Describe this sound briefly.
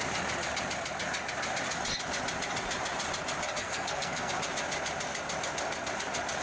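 Engine of a concrete paving machine running steadily with a rapid, even pulse while it spreads and levels fresh pavement concrete.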